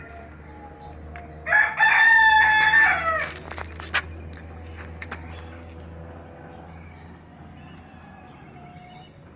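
A rooster crows once: a single drawn-out call of about two seconds that drops in pitch at the end. A sharp click follows just after, over a steady low hum.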